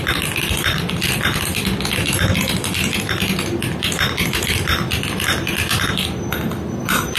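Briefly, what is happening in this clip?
Fast typing on an Akko ACR Pro 68 gasket-mount mechanical keyboard with Wuque Studio WS Red linear switches, a polycarbonate plate, and plate and PCB foam. A dense run of keystrokes with a few brief pauses.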